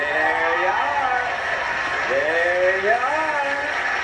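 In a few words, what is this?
bell and crowd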